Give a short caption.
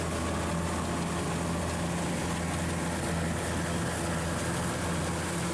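Kubota DC-93 combine harvester's diesel engine running steadily under load while it cuts and threshes rice, a constant low drone.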